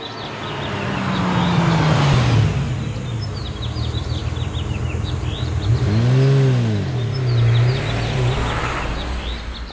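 A small hatchback car driving up and pulling in, its engine pitch falling about one and a half seconds in, then rising and falling again around the middle as it slows. Many short bird chirps sound over it.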